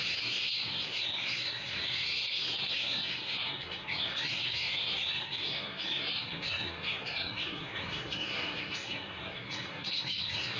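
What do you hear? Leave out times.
A flock of caged lovebirds (Fischer's and masked lovebirds) chattering, a dense, unbroken stream of high-pitched chirps from many birds at once.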